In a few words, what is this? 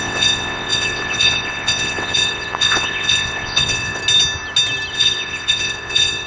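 crossing bell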